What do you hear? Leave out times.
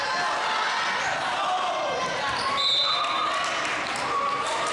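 Basketball bouncing on a hardwood gym floor during play, under a steady din of crowd and bench voices echoing in a large gymnasium.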